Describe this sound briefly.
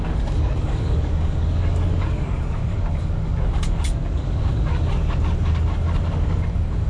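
Kenworth T680 semi truck under way, heard from inside the cab: its PACCAR diesel engine and the road noise make a steady, loud low drone.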